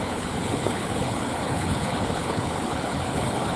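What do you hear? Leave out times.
A steady wash of surf and wind on the shore, with the engines of outrigger fishing boats motoring in faintly beneath it.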